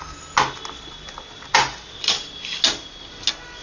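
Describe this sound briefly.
Irregular sharp clicks and taps, about seven in all, spaced unevenly: small screws, a screwdriver and a laptop's plastic bottom case being handled on a table while the base screws are refitted.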